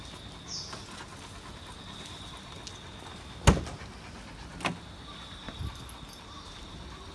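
A sharp knock about three and a half seconds in, the loudest sound, then a lighter knock a second later and a dull thump shortly after. Under them runs a steady low hum with a faint high tone.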